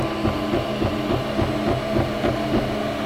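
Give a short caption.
MakerBot Replicator 3D printer printing.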